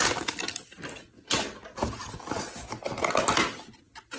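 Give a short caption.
Cardboard and packaging tearing and crinkling as a trading-card hanger box is opened and its cards pulled out.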